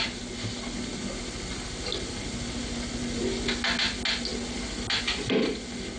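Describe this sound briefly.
Drink cups being handled and set down on a table: scattered light clicks and knocks.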